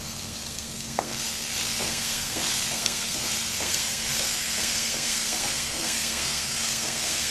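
Chopped onions and tomatoes sizzling in a nonstick frying pan, stirred with a wooden spatula that knocks and scrapes against the pan at irregular moments; the sizzle grows louder a little over half a second in.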